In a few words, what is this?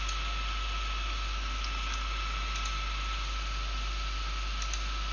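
computer mouse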